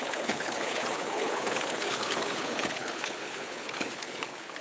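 LEGO ball-moving machines running: motor-driven gears and chain lifts ticking, with small plastic balls clicking and clattering through the modules over a steady background din.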